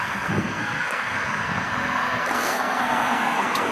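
Motor vehicle noise: a steady rushing sound that swells slowly.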